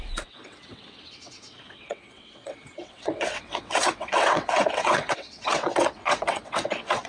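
Scissors cutting a sheet of oak veneer: a quick, irregular run of crisp snips that starts about three seconds in and carries on to the end.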